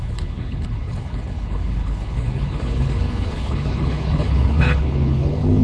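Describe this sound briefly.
Street traffic.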